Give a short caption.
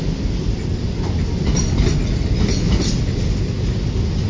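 Container freight train hauled by a Class 66 diesel locomotive rolling past at low speed: a steady low rumble with wheels clicking and clattering over points and rail joints.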